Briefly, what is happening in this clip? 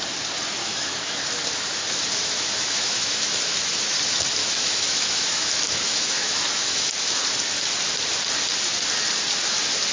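Rain falling steadily, an even hiss on roofs, trees and the lane below.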